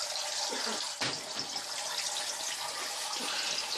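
Water from a Turtle Clean 511 canister filter's spray bar splashing steadily into the tank water, with a single sharp knock about a second in.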